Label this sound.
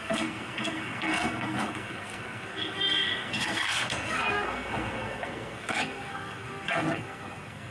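spatula stirring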